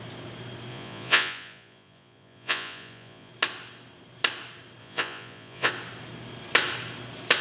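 A kitchen knife chopping through melon flesh onto a plastic cutting board: about eight sharp knocks, a little under a second apart, each echoing briefly in a tiled room.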